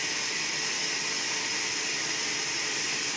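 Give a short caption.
Trolley band sawmill running steadily, its blade sawing lengthwise through a log on the rail carriage: an even, loud machine whine with a strong high hiss.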